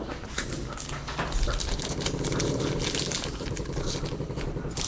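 Chrome trading cards being handled and moved into plastic card bags: a run of quick, light clicks and rustles of card stock and plastic.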